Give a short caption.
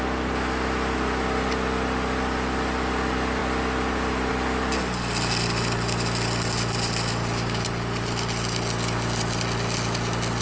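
Steady machine hum.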